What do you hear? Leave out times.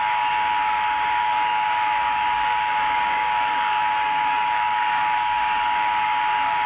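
Emergency Alert System SAME header tones.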